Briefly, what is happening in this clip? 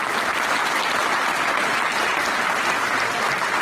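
Large seated audience applauding.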